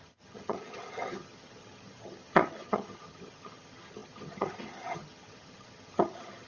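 Knife slicing portobello mushroom caps on a wooden cutting board: about seven short sharp taps of the blade against the board, at uneven spacing, some in quick pairs.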